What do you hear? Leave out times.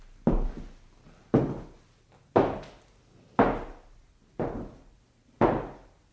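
Distant footsteps on a wooden floor.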